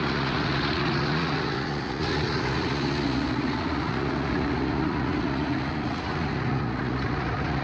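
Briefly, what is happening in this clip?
M-84 main battle tank's V12 diesel engine running loud and steady as the tank drives over gravel, with the steel tracks clattering and crunching underneath.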